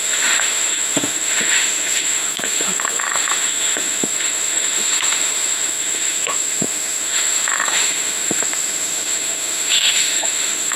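A steady, high-pitched insect drone from the forest. It is broken by a few sharp clicks and several short, rapid rattles.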